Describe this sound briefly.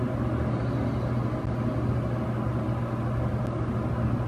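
A steady low hum with a faint even hiss, unchanging throughout.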